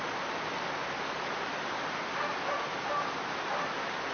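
Heavy rain falling steadily, a dense even hiss that fades in at the very start.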